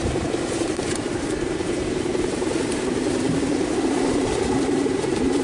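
Steady buzzing drone from a Balinese bebean kite's guangan, a taut ribbon hummer strung on a bow across the top of the kite and vibrating in the wind.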